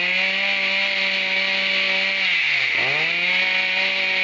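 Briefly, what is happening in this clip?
Maruyama 26 cc single-cylinder two-stroke brush cutter engine on a test run.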